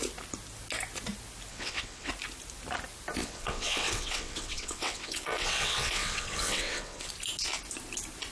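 Close-miked chewing of ramen noodle soup with melted cheese, with many small wet mouth clicks and a denser, noisier stretch about halfway through.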